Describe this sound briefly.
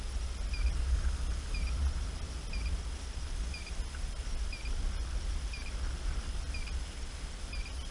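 Wind rumbling on the camera microphone.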